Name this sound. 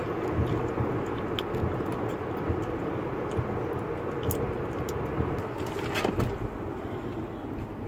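car interior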